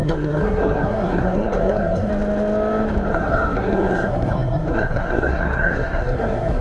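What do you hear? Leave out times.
Toyota Celica rally car's engine heard from inside the cockpit under hard acceleration on a stage. The revs climb and fall again and again through gear changes and braking for corners, over a constant low rumble of road and drivetrain noise.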